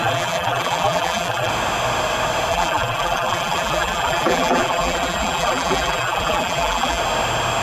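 Porter-Cable heat gun running with a steady blowing hiss as it shrinks heat-shrink tubing over a headlight wire. Two sharp knocks close together about four and a half seconds in.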